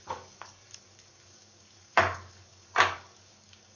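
A spatula spreading potato-and-egg omelette batter in a non-stick frying pan, over a faint sizzle. Soft scrapes and taps come first, then two louder knocks against the pan about a second apart.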